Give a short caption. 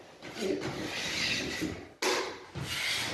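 Metal drywall taping knife scraping joint compound along a metal corner bead and across a mud pan, with about six sharp scrapes of the blade over the pan's edge.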